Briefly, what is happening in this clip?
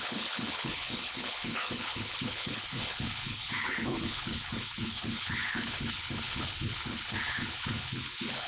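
Rasgullas shallow-frying in ghee in a nonstick frying pan, sizzling and crackling steadily as they brown and are turned over.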